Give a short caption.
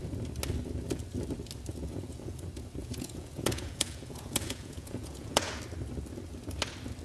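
Fire crackling, with sharp pops at irregular intervals, several of them loud, over a low steady rush of flame.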